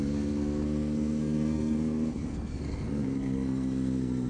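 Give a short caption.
Triumph Street Triple's three-cylinder engine through a Leo Vince GP aftermarket exhaust, heard from on the bike while riding.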